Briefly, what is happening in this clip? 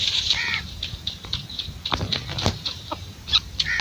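Partridges dust-bathing in dry sand: three bursts of wing-shaking and fluttering that scatter sand, with small ticks of grit in between.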